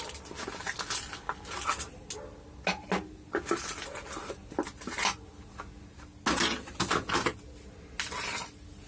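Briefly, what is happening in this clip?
Clear plastic blister packaging crackling and crinkling as gloved hands pry it open and pull the LED light out: irregular sharp clicks and crackles.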